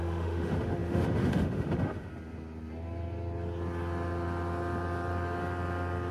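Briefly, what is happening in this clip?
Mercury 85 hp outboard motor running at speed, pushing a speedboat.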